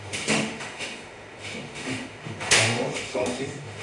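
Plastic pattern-drafting rulers handled on kraft paper: picked up and set down, with two short knocks and scrapes, the louder one near three seconds in.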